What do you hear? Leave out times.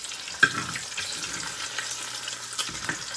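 Food sizzling in a hot frying pan, a steady hiss, with a few sharp clicks of a utensil against the pan as it is worked.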